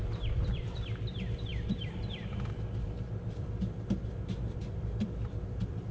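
A songbird whistles a quick run of about eight down-slurred notes, roughly three a second, during the first two and a half seconds, over a steady low rumble. A few faint clicks follow later.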